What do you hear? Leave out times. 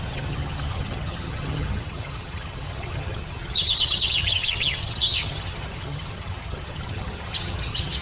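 Birds chirping.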